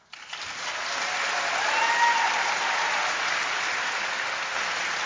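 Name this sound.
audience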